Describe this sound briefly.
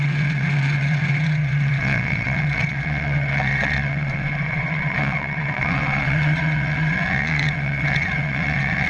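Off-road buggy engine running hard while driving, its pitch swinging up and down again and again as the throttle is worked, with a steady high whine alongside.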